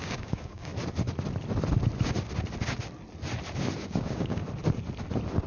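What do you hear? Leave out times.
Bicycle rattling and knocking as it rides over a bumpy, wet dirt road, with many irregular knocks and a steady rough noise.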